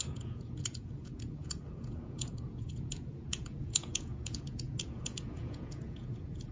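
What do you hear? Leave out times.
Irregular small metallic clicks and ticks of a lock pick and tension wrench working the pins inside a Lockwood 30mm padlock, over a low steady hum.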